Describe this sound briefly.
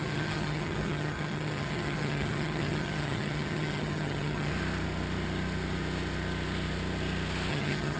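Pressure washer's engine running at a steady pitch, with the hiss of the spray from a long wand rinsing cleaning chemical off a house roof.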